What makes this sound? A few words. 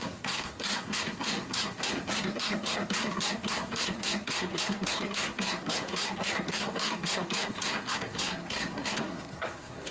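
ratchet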